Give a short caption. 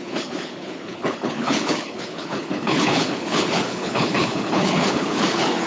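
413 series electric multiple unit train running past, its wheels clicking over the rail joints in quick pairs.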